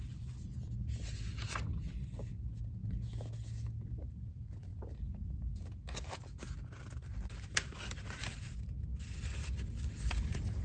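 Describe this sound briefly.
Handmade paper folder being handled and its paper and vellum pages turned: irregular rustling and scraping of paper.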